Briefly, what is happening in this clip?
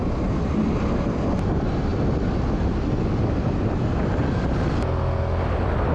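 Wind rushing over the microphone and road noise from riding along on a moving vehicle beside a motor scooter.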